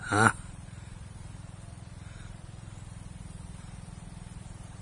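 A short rising "ah" from a person's voice about half a second in, then a steady low hum.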